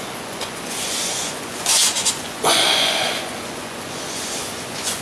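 Short forced breaths and hands scuffing and gripping on an MGB engine block while the crankshaft is strained round by hand; the loudest puffs come about one and a half seconds in and near the end.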